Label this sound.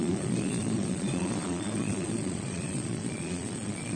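bird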